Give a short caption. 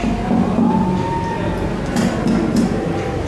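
Finger-on-finger percussion of a man's abdomen: a few soft, irregularly spaced taps, meant to bring out the hollow tympanic note that is normal over the abdomen.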